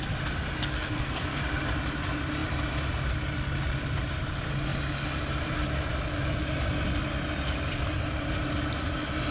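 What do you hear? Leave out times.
Steady running noise of a narrow-gauge sugar cane train, its DIEMA diesel locomotive's engine and the loaded cane wagons rolling, heard from a vehicle driving alongside, whose own road and wind noise mixes in.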